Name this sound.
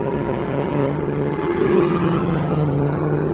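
race car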